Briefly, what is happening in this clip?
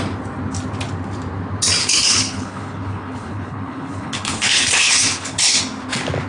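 Short handling noises of someone moving about.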